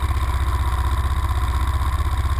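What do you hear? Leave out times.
ATV engines running steadily, with a heavy low rumble.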